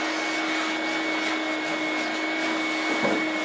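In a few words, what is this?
shop vacuum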